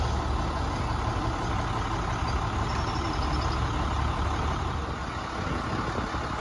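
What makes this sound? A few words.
bus engine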